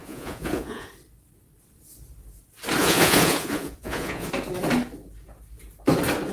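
Rustling and handling noises as a fabric blanket is bundled into plastic shopping bags. The loudest rustle comes about two and a half seconds in, after a short quiet spell, and another sudden noise starts near the end.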